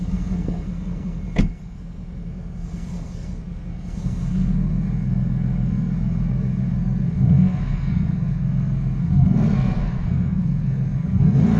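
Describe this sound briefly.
A Mercedes-AMG GT's twin-turbo V8 idling steadily, with several short throttle blips that raise the revs and let them fall back.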